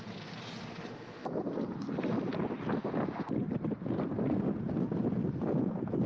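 Wind buffeting the camera microphone outdoors, a gusty low rumble that comes in loudly about a second in. Before it there is a quieter, steady hiss.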